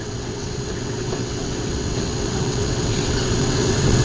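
Steady room hum with hiss, slowly growing louder, and a few faint clicks.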